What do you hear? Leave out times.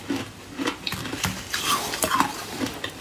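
Close-up crunching and chewing of a slab of compressed shaved ice, the ice crystals crackling and breaking between the teeth in dense, irregular bites.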